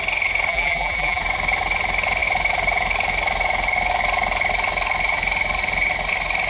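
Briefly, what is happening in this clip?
Small home-built manual mill's 500 W motor running at low speed while an end mill cuts Uddeholm Sleipner tool steel: a steady whine over the continuous rasp of the cut.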